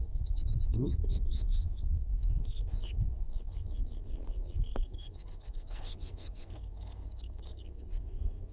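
Small birds singing: a fast, continuous run of high chirps and trills over a low rumble.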